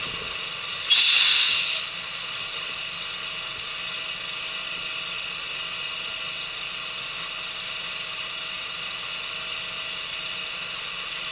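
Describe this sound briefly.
An engine running steadily.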